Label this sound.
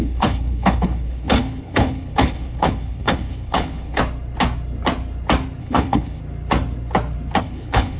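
foot kicking board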